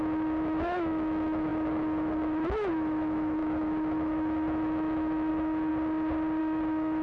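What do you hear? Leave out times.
Brushless outrunner motor and 20 mm water-jet drive of an RC jet boat whining at a steady pitch, picked up by the onboard camera, with a hiss beneath. The pitch drops just as the sound begins.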